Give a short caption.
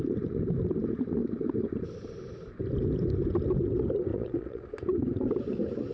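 A scuba diver's regulator exhaust bubbles heard underwater.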